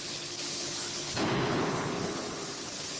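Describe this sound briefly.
5-tonne electro-hydraulic close-die forging hammer striking a hot blade blank in the die.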